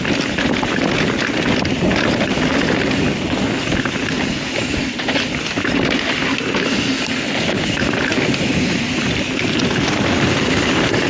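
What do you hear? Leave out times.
Mountain bike ridden fast down a dirt downhill trail: wind buffeting the microphone and tyres rolling over dirt and rocks, with many short clicks and rattles from the bike.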